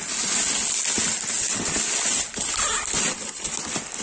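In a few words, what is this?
plastic packaging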